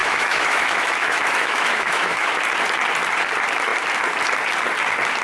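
Audience applauding: steady, dense clapping from a crowd of people.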